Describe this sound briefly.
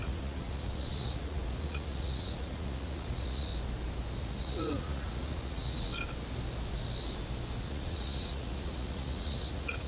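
Summer insect chorus: a steady high-pitched buzz.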